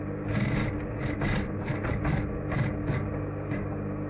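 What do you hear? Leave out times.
Industrial sewing machine's motor humming steadily, with several short bursts of scraping and rustling as the denim jeans are shifted across the machine table.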